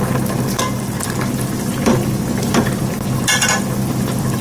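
Spicy braising liquid of a sturgeon-head jorim simmering in a large metal pot while a metal ladle stirs through it and scoops up sauce, clinking against the pot several times, over a steady low hum.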